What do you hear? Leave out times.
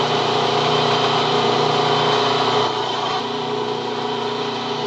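Metal lathe running steadily, a motor and drive hum with several steady tones over a rushing noise.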